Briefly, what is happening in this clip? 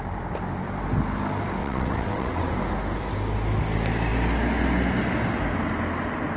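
A road vehicle passing.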